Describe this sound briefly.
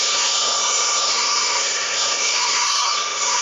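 Table saw running and ripping half-inch marine plywood into strips.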